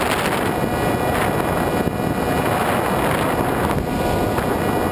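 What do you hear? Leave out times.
Heavy wind rush over the GoPro's microphone on a flying FPV wing.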